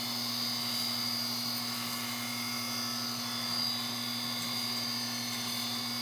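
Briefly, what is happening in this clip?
Surface grinder wet-grinding a steel ball-nut shim spacer on its magnetic chuck: a steady low motor hum under the high, even whine of the abrasive wheel on the steel.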